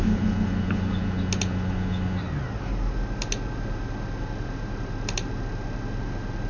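Computer mouse button clicks: two heavier clicks at the start, then four quick press-and-release clicks about every two seconds as setup wizard buttons are clicked. Under them a steady low hum stops about two and a half seconds in, and a faint higher whine glides down and then holds steady.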